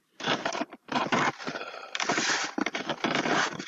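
About four short bursts of rustling, scraping noise close to the microphone, separated by brief quiet gaps.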